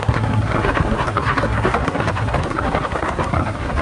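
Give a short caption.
Wind buffeting the microphone on the open deck of a moving ferry, over the rush of water and a steady low hum from the ferry's engines.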